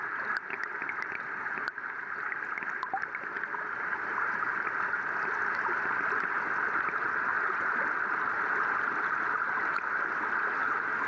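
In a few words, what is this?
fishing lure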